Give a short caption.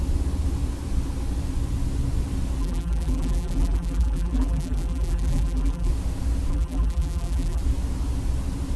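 Room tone: a steady low hum with no distinct sounds.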